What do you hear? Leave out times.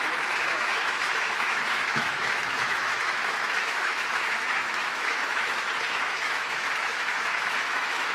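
A church congregation applauding steadily.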